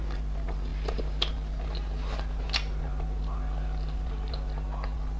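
Close-up chewing of soft ice cream bread with a creamy filling: scattered small mouth clicks over a faint steady low hum.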